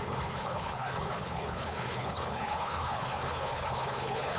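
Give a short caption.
Mallard hen calling in low quacks while her ducklings give short, high peeps, over a steady low background hum.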